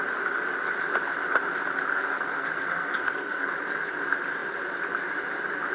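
Chicken biryani gravy with basmati rice boiling in a steel pot: a steady bubbling hiss with scattered small pops.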